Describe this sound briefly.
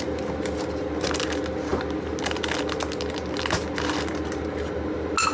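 Kitchen handling noises: light clicking and crinkling.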